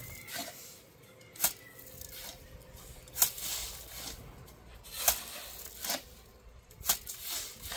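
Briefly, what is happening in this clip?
Irregular clinks, knocks and scrapes of hard objects being worked.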